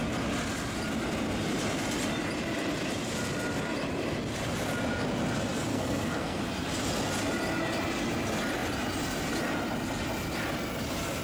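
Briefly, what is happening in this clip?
Freight train's double-stack intermodal well cars and autorack cars rolling steadily past: a continuous rumble of steel wheels on the rails, with short high wheel squeals coming and going.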